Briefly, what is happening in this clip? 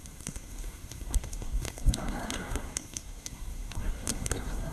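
Close-miked ASMR mouth sounds: many wet lip and tongue clicks and smacks right at a handheld recorder's microphone, with stretches of soft breathy hiss between them.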